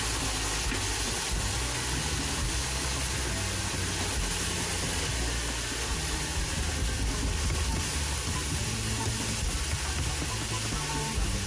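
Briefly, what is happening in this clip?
Chopped onion and garlic sizzling in hot olive oil in a stainless steel pan, a steady frying hiss. A few short, sharp taps come as wooden chopsticks stir against the pan.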